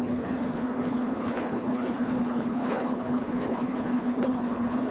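Steady wind and ship-motion rush on a camcorder microphone at sea, over a steady low hum, with a few faint clicks.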